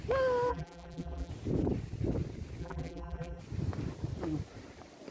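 A woman's brief hum of the voice, then irregular low rumbling thumps of wind buffeting and handling noise on a phone's microphone.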